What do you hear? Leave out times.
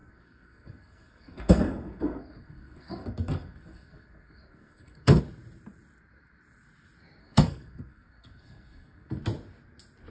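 Kitchen doors, the refrigerator's and the wooden island cabinets', being opened and shut.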